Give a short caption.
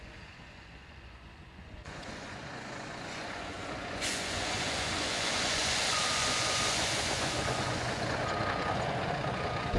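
Diesel earthmoving machinery running.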